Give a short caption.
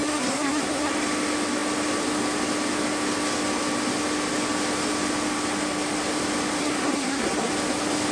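Small water turbine and its belt-driven electric generator running steadily: a constant whirring rush with a steady mid-pitched tone running through it.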